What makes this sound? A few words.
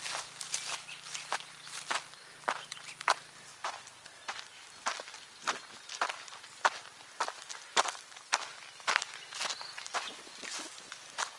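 footsteps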